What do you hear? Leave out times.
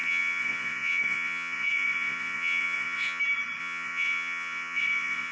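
MRC sound decoder in a Bachmann GP38-2 model diesel, playing its diesel engine sound through the small baffle speaker.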